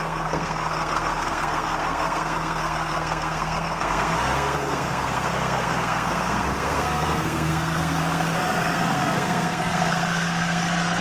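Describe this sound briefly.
Caterpillar 950F Series II wheel loader's six-cylinder diesel engine running as the machine drives and manoeuvres, its revs rising and falling several times. In the later part a backup alarm beeps steadily while it reverses.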